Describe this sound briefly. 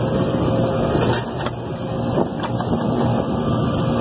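Steady mechanical drone with a constant hum, from the other refrigeration condensing units running close by.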